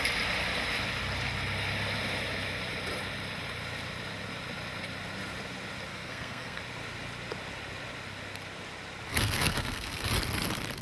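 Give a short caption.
A 4x4 van driving through a flooded dirt track: engine running with water splashing and rushing.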